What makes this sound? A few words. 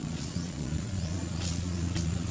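vehicle engine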